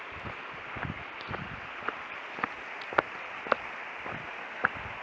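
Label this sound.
footsteps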